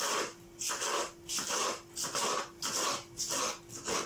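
Kitchen knife chopping salad greens on a wooden cutting board: a steady run of cuts, about three a second, with a faint steady hum underneath.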